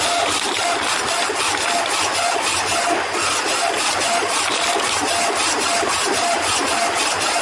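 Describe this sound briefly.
Small UV flatbed printer running a print job.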